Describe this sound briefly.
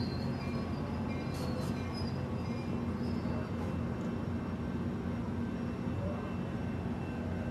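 Passenger train arriving at a station.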